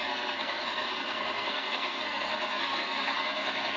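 A boat's engine running steadily and loudly at close range, with no change in pitch or level.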